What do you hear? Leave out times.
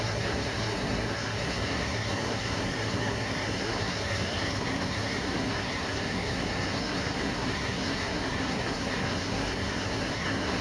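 Cessna 152's four-cylinder Lycoming engine and propeller running steadily in flight, heard from inside the cabin as a constant low drone under a wide rush of noise.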